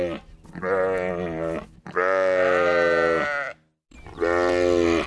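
Sheep bleating four times in a row, the third bleat the longest.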